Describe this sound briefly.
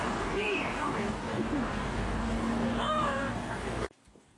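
City street traffic.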